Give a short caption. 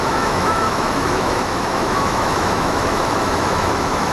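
Heavy rain falling steadily: a loud, even hiss of a downpour on pavement.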